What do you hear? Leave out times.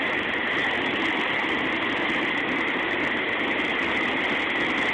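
Muddy floodwater rushing and churning in a swollen river torrent, a loud steady rush with no let-up.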